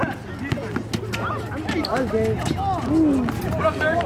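Several voices of players and onlookers shouting and calling out over an outdoor basketball game, with short sharp knocks, among them the ball bouncing on the concrete court.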